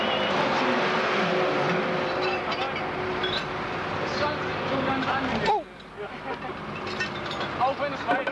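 Loud running of a modified pulling tractor's engine, which cuts off abruptly about five seconds in; men's voices follow.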